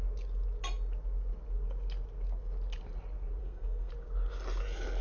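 A man chewing and biting close to the microphone, with short wet mouth clicks, then a longer slurp near the end as he takes in noodles from chopsticks.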